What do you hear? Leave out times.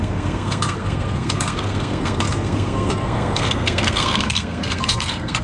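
Coins clinking and jingling as a hand scoops change out of a vending machine's coin return slot.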